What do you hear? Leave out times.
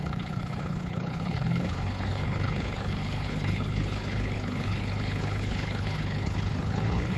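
1962 Commodore 7.5 hp two-stroke outboard, built by West Bend, running steadily under way.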